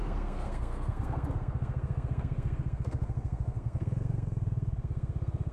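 Motorcycle engine running at a low idle with an even, fast pulsing beat, which grows a little louder and fuller about four seconds in.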